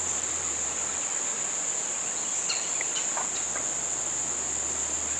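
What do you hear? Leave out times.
A steady chorus of insects: one continuous high-pitched trill that holds unchanged throughout.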